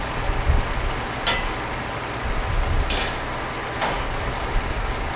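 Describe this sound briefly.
A heavy vehicle's engine running with a steady low rumble.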